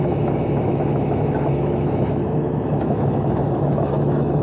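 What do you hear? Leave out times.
Hitachi 110MF tracked excavator's diesel engine running while the machine is operated, a steady drone with a higher whine over it that shifts in pitch.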